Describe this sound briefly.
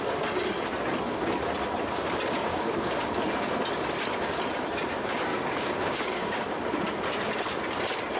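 Empty narrow-gauge timber wagons rolling steadily past, their steel wheels clattering over the rail joints in a dense clickety-clack, with a faint thin steady tone above it.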